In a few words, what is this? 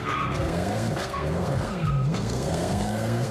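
car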